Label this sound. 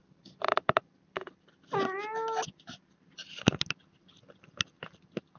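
kitten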